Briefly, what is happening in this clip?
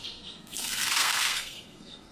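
Handfuls of washed, finely shredded cabbage dropped into a nonstick pan: soft rustling swishes.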